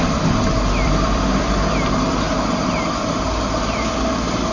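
A short falling chirp repeating evenly about once a second, over the low, steady hum of a tram.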